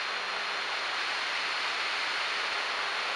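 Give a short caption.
Top RC GeeBee R3R model racer's motor and propeller in flight, heard from a camera on the airframe: a steady high whine over a broad rush of wind.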